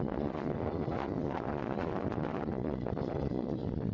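Wind buffeting the camera microphone: loud, steady wind noise.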